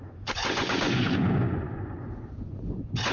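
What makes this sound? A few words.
machine gun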